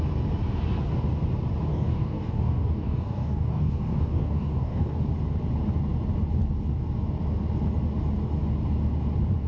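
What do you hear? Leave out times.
Steady low road and engine rumble of a car driving at highway speed, heard inside the cabin, strongest in the low end.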